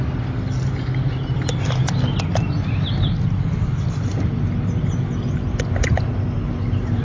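Steady low hum of a boat motor running at idle, with a few light clicks and knocks about one and a half and five and a half seconds in.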